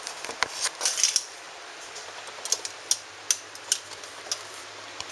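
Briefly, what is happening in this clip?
Fresh pea pods being snapped and split open by hand.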